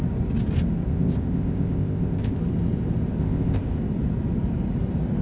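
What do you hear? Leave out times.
Airbus A380 cabin noise in flight: a steady low rumble of engines and rushing air.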